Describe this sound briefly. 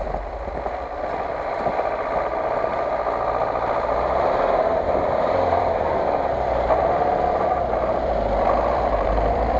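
GAZ-66 off-road truck's engine working hard through deep snow, its note rising and falling with the throttle.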